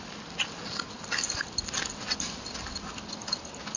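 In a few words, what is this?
footsteps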